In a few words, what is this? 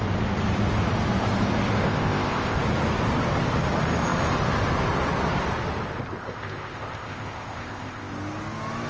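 crossing bell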